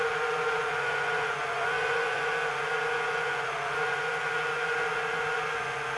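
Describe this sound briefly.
Multirotor drone's motors and propellers whirring steadily, the pitch wavering slightly up and down with throttle changes.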